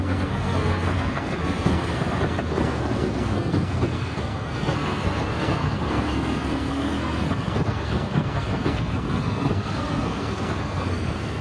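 Bajaj Pulsar 220F's single-cylinder engine running steadily as the motorcycle is ridden, with wind and road noise on the microphone.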